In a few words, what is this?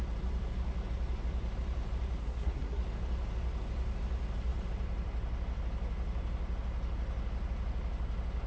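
truck engine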